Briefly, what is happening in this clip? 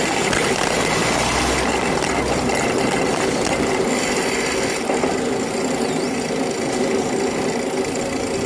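Bicycle riding over an asphalt street, heard through a camera mounted on the bike.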